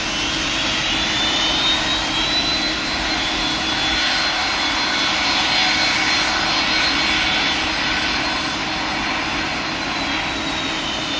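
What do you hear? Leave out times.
Boeing 757-200's twin jet engines at takeoff thrust through the takeoff roll.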